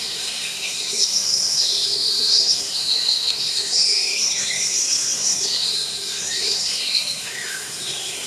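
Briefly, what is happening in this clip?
Dawn chorus of several songbirds singing together: quick chirps and trills overlapping, busiest in two spells.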